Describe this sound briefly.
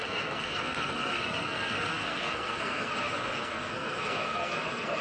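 Formation of military helicopters, an Mi-17 and Gazelles, passing overhead: steady turbine and rotor noise with a thin steady whine running through it. Voices in the background.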